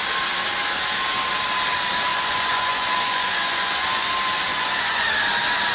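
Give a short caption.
Indoor FPV whoop drone's motors whining at low throttle.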